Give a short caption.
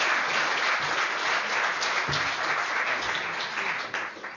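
Audience applauding to welcome a speaker. The clapping is dense and steady.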